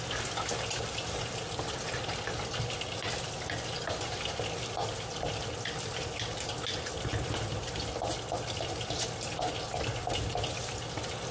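A wooden spatula stirring and scraping scallops and vegetables around a large aluminium wok, making irregular light knocks over a steady sizzle of the food sautéing in oil.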